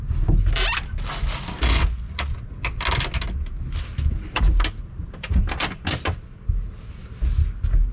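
Scattered knocks, clicks and brief rustles of a person moving about and handling things inside a small camper, with one louder knock about two seconds in.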